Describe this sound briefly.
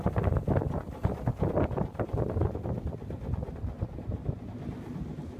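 Wind buffeting the microphone aboard a small boat under way, a rumbling, gusting noise that swells and eases.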